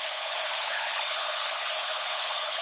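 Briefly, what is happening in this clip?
Portable table saw cutting across an end-grain walnut and Kentucky coffeetree cutting board on a crosscut sled: a steady, loud whine of blade and motor with the wood being cut.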